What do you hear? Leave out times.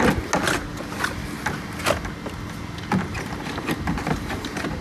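Hollow vinyl fence pickets being slid out of the fence rails and stacked, giving light plastic knocks and clatters at irregular intervals.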